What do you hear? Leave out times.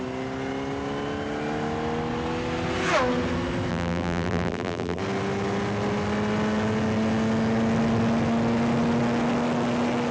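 Yamaha sport bike's engine heard from on board.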